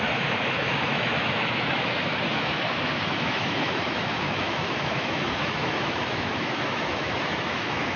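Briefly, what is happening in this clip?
River water rushing over rocks in whitewater rapids, a steady rushing noise.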